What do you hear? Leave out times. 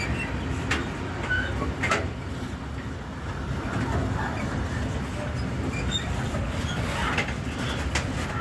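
A freight train of rail tank wagons rolling past: a steady low rumble of steel wheels on the rails, with irregular clicks and clacks from the wheels crossing rail joints and short high squeaks here and there.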